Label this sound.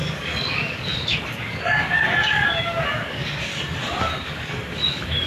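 rooster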